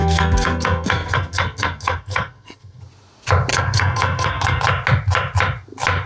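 Chef's knife slicing an onion on a wooden cutting board: quick, even knife strikes on the board, about five a second. They stop briefly about halfway through, then resume.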